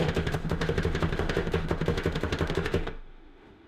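Manual food chopper mincing fresh ginger, pressed down by hand: a loud, fast run of sharp clacks lasting about three seconds, then stopping.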